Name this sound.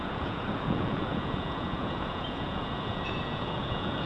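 street traffic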